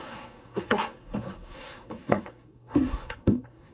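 Hands smoothing and patting sheer, slinky fabric flat on a cutting table: soft rustling of the cloth with about six light knocks and taps on the tabletop.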